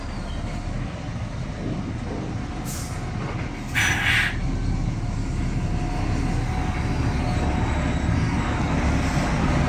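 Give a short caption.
A HOWO vacuum tank truck's diesel engine running steadily.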